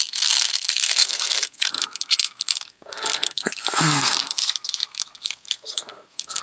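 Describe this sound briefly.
Crinkly plastic packets of craft embellishments rustling and crackling as they are handled.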